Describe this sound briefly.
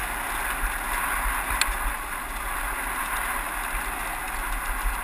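2001 KTM 200EXC two-stroke dirt bike riding along a rough mountain-ridge trail, heard muffled through a GoPro with low wind rumble on the microphone.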